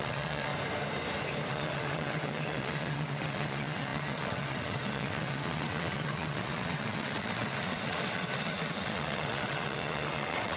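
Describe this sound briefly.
Double-stack intermodal well cars of a BNSF freight train rolling past, with the steady, loud noise of steel wheels on rail and no let-up.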